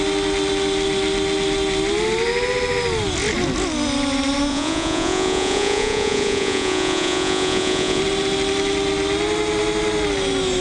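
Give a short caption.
Multirotor drone's brushless motors and propellers whining in flight, the pitch rising and falling with the throttle during a PID-tuning flight.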